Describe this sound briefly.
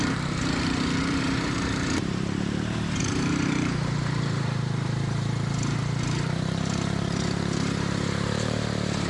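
Quad bike (ATV) engine running while being ridden along a dirt track, its steady note wavering up and down with the throttle.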